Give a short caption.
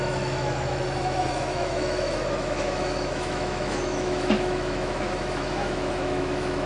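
Cabin sound of a 2007 Orion VII diesel-electric hybrid bus under way.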